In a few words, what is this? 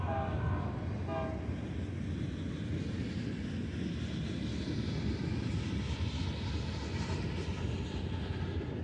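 freight train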